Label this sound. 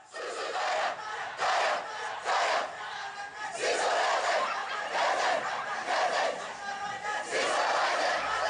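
war cry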